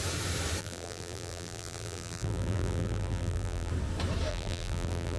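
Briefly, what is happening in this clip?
A high-pressure jet at a car wash hissing steadily over a low machine hum.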